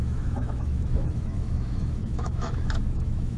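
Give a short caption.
Scattered light metallic clicks and taps as bolts and small parts are handled and set on a transmission's shift drum pillow blocks, over a steady low hum.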